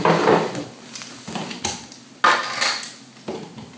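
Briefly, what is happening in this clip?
Handling noise of a vacuum cleaner's power cord being pulled out and plugged into a socket: scattered rustles, clicks and clatter.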